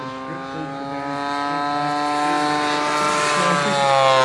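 Large-scale radio-controlled model warbirds, an F9F Panther jet and a propeller-driven Bearcat, flying by: a steady engine drone that grows louder and drops in pitch as they pass close near the end.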